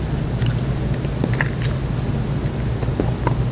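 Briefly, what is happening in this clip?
A person quietly eating a soft Duvalin cream candy: faint, scattered small clicks from the mouth and from handling the candy's small plastic package, over a steady low hum.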